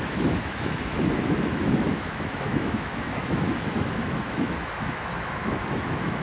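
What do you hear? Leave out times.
Wind buffeting the microphone: a low, gusty noise that swells and fades irregularly.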